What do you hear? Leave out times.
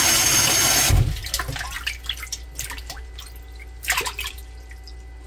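Kitchen faucet spray running steadily into a pot of water as green onions are rinsed by hand.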